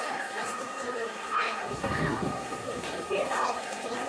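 Players and spectators shouting and talking across an open rugby field, heard from a distance. There is a short thump about one and a half seconds in, followed by a brief low rumble.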